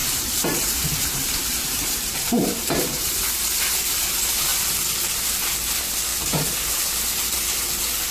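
Potato gnocchi sizzling steadily in hot oil in a frying pan as they sear and brown on their second side. A few short knocks of a slotted spoon against the pan as they are turned, two of them close together a little before the middle.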